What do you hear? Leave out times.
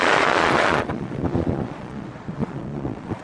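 Wind buffeting the camera microphone in gusts.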